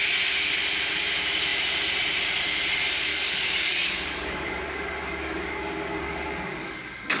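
Steady factory machine noise, a hiss with a low hum, that drops in level about halfway through. Near the end comes a short burst of knocking and rustling as a hand handles the big tissue parent roll on the machine's unwind stand.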